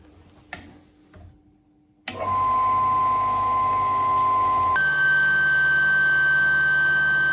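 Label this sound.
milling machine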